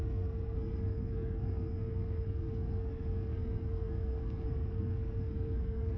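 Steady cabin noise inside an Airbus A220-100 on the ground: a constant low rumble with a steady, even hum over it, unchanging throughout.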